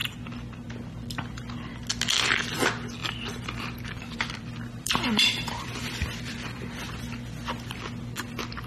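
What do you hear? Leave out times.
A person chewing a crunchy fried corn tostada topped with fish ceviche.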